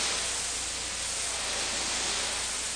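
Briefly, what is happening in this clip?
Pressure washer's high-pressure water jet hissing against a brick wall, stripping spray-paint graffiti.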